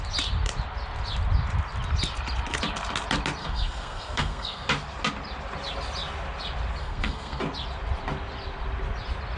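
Sharp clicks and taps from an oscillating multi-tool and its triangular sanding pad being handled, the loudest a cluster a little before the middle. Birds chirp in the background throughout with short, repeated falling chirps, over a steady low rumble.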